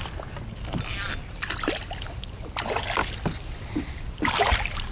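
Handling noise on a fishing boat's carpeted deck: scattered light knocks and clicks, with two brief rustles about a second in and near the end, over a low steady rumble.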